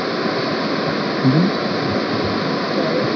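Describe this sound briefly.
Steady rushing of water pouring down a stepped stone cascade.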